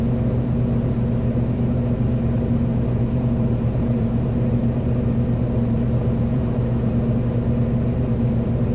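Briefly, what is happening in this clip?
Diesel engine of a Solaris Urbino 12 III (Euro 6) city bus running at a steady idle, an even low hum that holds one pitch.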